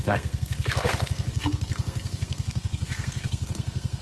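A small engine running steadily, an even low putter of about ten beats a second, with water trickling.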